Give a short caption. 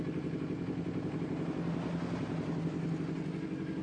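Kawasaki Ninja sport bike's engine running through an aftermarket Akrapovič-branded slip-on muffler.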